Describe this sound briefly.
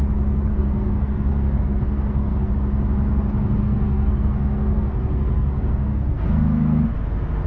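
Kenworth K200 cabover's Cummins diesel engine running at cruise, heard inside the cab over tyre and road noise.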